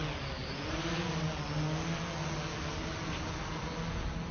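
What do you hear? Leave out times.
Multirotor fishing drone's motors and propellers whining steadily.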